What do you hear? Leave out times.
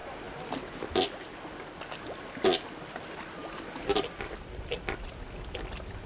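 Open sea water lapping and washing, with wind on the microphone.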